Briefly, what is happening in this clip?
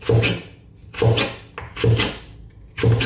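A cleaver chopping a peeled raw potato into fry-sized sticks on a wooden cutting board.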